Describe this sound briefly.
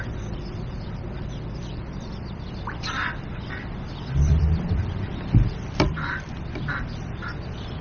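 Water splashing and dripping as a small smallmouth bass is played beside a kayak and lifted in a landing net, with a few sharp knocks from handling the net and gear.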